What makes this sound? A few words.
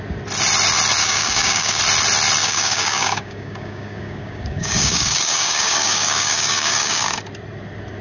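power tool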